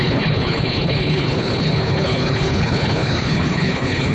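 Steady running noise of a two-wheeler's engine, heard from the rider's seat as it moves along a flooded road.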